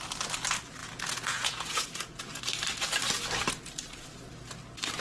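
Plastic meat packaging crinkling and tearing as a pack of ground pork or chorizo is opened and emptied, with a sharp click about a second in.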